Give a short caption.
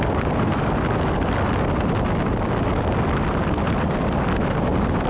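Steady wind rush on a car-mounted GoPro Hero 7's microphone, mixed with the car's tyre and road noise while driving.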